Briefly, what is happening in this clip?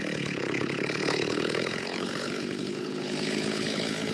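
Gas chainsaw at full throttle cutting through a log.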